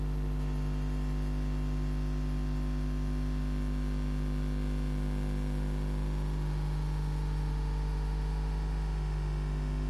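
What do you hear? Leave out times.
A steady, low electrical hum with a buzz above it, unchanging in pitch and level throughout.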